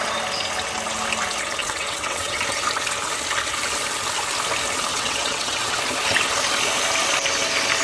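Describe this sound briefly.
Red snapper steaks frying in hot oil in a pan: a steady, dense sizzle with fine crackling spatter.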